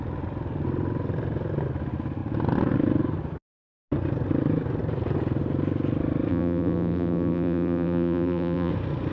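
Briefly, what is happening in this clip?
A Honda CRF230 dirt bike's single-cylinder four-stroke engine runs at low speed over rough ground.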